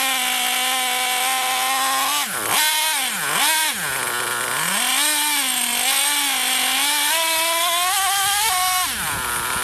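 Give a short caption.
Nitro glow engine of a Traxxas Nitro Stampede RC truck revving hard in repeated throttle bursts, its pitch sweeping up and down and dropping back to a steady idle a few times. It is heard up close from a camera mounted on the truck.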